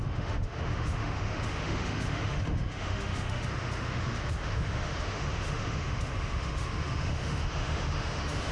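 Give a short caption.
Riding a motorcycle: a steady low rumble of wind on the small action camera's microphone, over engine and road noise.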